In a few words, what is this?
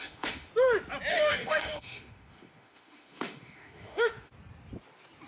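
baseball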